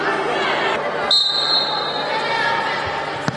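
Referee's whistle blown once, short and shrill, about a second in, signalling the restart of play, over voices and chatter echoing in a large sports hall. A single sharp ball kick near the end.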